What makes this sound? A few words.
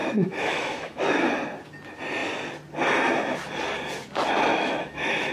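breathing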